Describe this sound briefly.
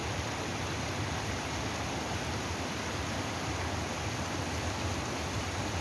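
Shallow stream water rushing over a low rock ledge in small cascades: a steady, really loud rush that never lets up.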